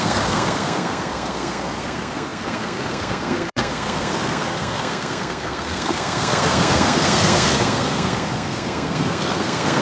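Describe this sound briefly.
Sea surf breaking and washing over shoreline rocks.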